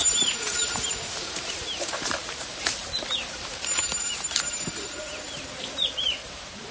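Small birds chirping again and again in short, quick notes. Under them are scattered rustles and crackles of dry stubble and leaves underfoot, and twice a thin, high, steady whine lasting about a second and a half.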